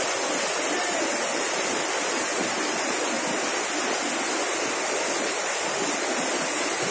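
Dhuandhar Falls on the Narmada River: a loud, steady rush of water pouring over a rock ledge and churning into the gorge below.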